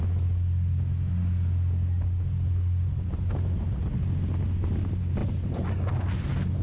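Steady low drone of a large powered catamaran ferry's engines under way at speed, with the rush of its churning wake and wind buffeting the microphone, the gusts and splashes coming more often in the last couple of seconds.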